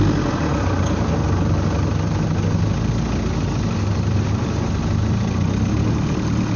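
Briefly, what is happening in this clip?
Off-road vehicle's engine running at low speed on a dirt forest trail, heard from inside the cab.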